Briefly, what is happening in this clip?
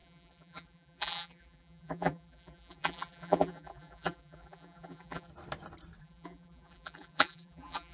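Scattered small metallic clicks, clinks and short scrapes from a screwdriver working on an opened hard drive's read/write head assembly while its metal parts are handled.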